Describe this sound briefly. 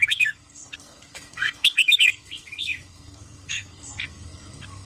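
Red-whiskered bulbul singing.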